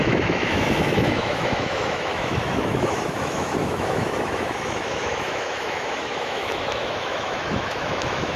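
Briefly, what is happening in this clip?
Sea surf washing on the shore with wind buffeting the microphone, a steady noisy rush.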